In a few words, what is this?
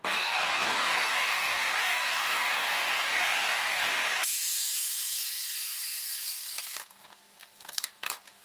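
circular saw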